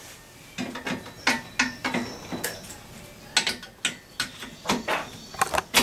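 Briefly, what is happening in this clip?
Aluminum bottom rail of a deck railing being fitted in between the posts, knocking and clicking against the posts and deck boards as it is set into place: a string of irregular sharp taps and clicks.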